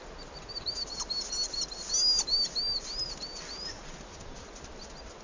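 A small bird singing a run of quick, arching high chirps, about four a second, for roughly three seconds, over a steady hiss.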